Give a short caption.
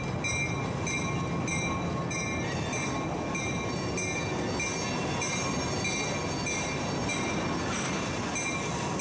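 EMD NW2 switcher's V12 diesel engine running under load as it hauls tank cars slowly over a street crossing, with a bell ringing steadily.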